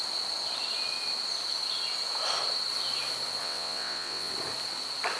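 Insects chirring steadily on one unbroken high note, with faint rustling in the middle and again near the end.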